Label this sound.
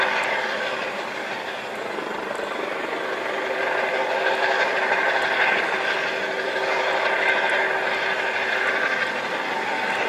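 storm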